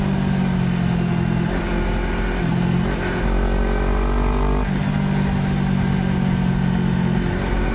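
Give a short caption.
Honda CBR250RR's engine running under way as the bike is ridden, its note climbing in pitch and dropping back at a few gear changes, with steady wind rush over the on-board microphone.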